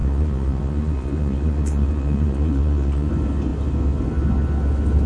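Steady low rumble of the jet engines and rushing air inside a jet airliner's cabin during the climb after takeoff. A faint short tick sounds about two seconds in.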